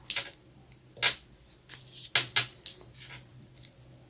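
Metal knitting needles tapping and scraping against each other as stitches are worked, with about six short, irregular clicks.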